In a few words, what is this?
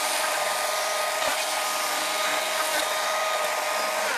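power tool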